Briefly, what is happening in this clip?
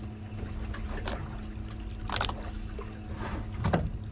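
Boat at sea.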